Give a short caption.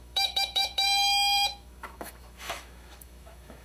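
Morse code (CW) beeps.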